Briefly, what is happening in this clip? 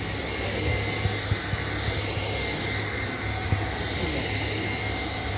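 Cordless stick vacuum cleaner running steadily, a rushing airflow with a high motor whine, its floor head pushed back and forth over a floor mat.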